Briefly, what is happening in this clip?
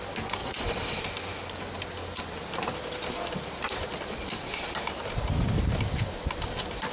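Metal hand tool clicking and clinking against the metal housing of a car's LPG vaporizer (reducer) while its cover is worked on: a scatter of sharp irregular clicks.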